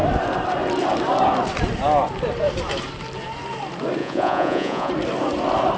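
A crowd of marchers shouting together, many raised voices overlapping.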